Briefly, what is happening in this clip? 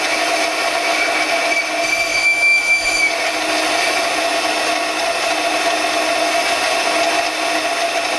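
A small bench metal lathe running steadily, its motor and gearing giving a steady hum and a high whine, while a tool cuts the internal thread in a steel adapter.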